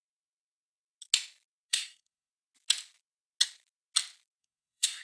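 Black woodpecker chiselling into a tree trunk with its bill: six sharp, separate blows on the wood, unevenly spaced about half a second to a second apart, each with a short ringing tail.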